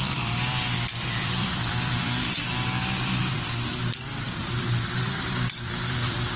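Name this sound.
pickaxe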